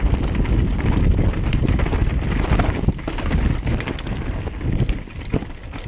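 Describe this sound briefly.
Mountain bike riding down a rocky trail: the tyres crunch over loose stones and the bike rattles with many quick knocks. A dense low rumble of wind buffets the camera microphone.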